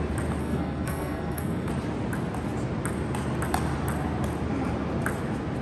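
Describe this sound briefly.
Table tennis rallies: the celluloid-type ball clicking sharply off rubber-faced paddles and bouncing on the table, many clicks in quick back-and-forth runs, over a steady low hum.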